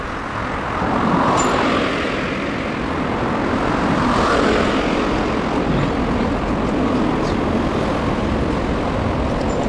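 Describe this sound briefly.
Road traffic: several cars passing one after another, each a rising and fading rush of engine and tyre noise over a steady low rumble.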